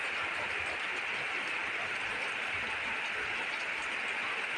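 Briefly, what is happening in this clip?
Heavy rain pouring steadily onto corrugated metal roofing, a dense, even hiss that does not let up.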